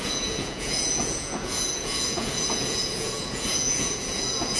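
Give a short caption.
LNER Hitachi Azuma train rolling slowly past, its wheels squealing on the rails: several high-pitched squeals that come and go over the steady rumble of the wheels.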